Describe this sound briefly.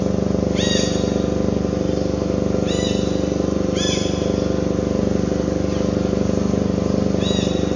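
An engine running steadily, a constant low drone.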